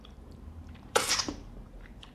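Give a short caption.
Close-miked eating sounds of fufu and nsala soup eaten by hand: scattered wet lip smacks and chewing.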